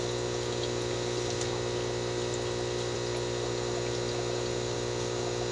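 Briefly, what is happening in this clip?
Aquarium air pump humming steadily, with water bubbling from the sponge filter it drives.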